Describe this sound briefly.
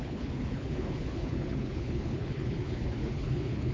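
Steady low hum of supermarket refrigerated display cases and glass-door freezers, with a faint high whine over it.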